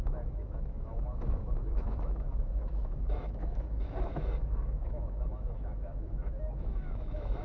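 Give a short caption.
Car cabin noise while driving slowly over a rough, potholed road: a steady low rumble of engine and tyres, with frequent small knocks and rattles from the car jolting over the broken surface.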